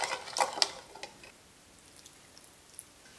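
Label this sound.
dripping water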